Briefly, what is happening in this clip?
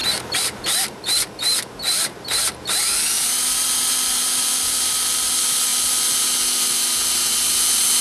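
Cordless drill boring holes in a sheet-metal box.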